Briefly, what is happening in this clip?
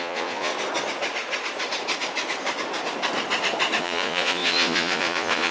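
Narrow gauge passenger train running.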